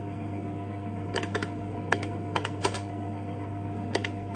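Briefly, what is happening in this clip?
Keystrokes on an IBM Displaywriter's beam-spring keyboard: sharp clicks, single and in quick runs.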